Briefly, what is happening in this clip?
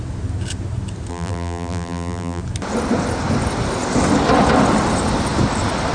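A low steady rumble.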